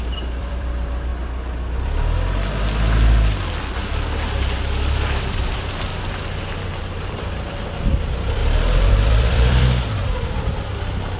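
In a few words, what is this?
truck engine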